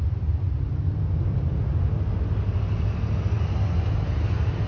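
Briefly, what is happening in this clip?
Pickup trucks doing burnouts: an engine held at high revs.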